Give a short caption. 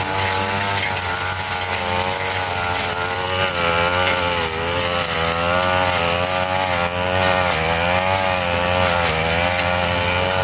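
Backpack two-stroke brush cutter running at high revs while cutting tall grass, its engine note wavering up and down continuously as the blade swings through the growth and takes the load.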